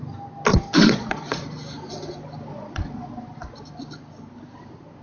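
A few sharp clicks and light scratching, like handling noise. The loudest click comes a little under a second in, a few more follow around the one-second mark, and a softer knock comes about three seconds in.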